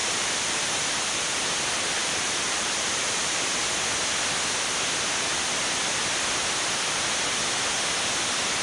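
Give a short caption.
Steady rush of wind over a camera mounted on an aircraft's wing in flight: a loud, even hiss, strongest in the high range, with no engine note standing out.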